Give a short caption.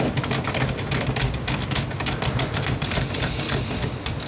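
Small Phillips screwdriver driving the battery's retaining screws into a laptop chassis.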